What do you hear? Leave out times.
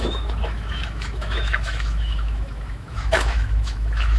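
Water sloshing, splashing and dripping in a basin as a white shirt is scrubbed and lifted out by hand during laundry washing.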